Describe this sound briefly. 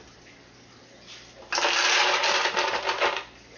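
Soaked tiger nuts poured from a mesh strainer into an empty plastic blender jar.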